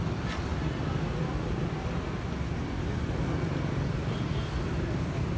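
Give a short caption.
Steady low rumble of road traffic and vehicle engines.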